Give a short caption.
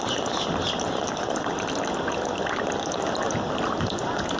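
Thin stream of water pouring from a tube into a shallow plastic tub, trickling and splashing steadily as the tub fills.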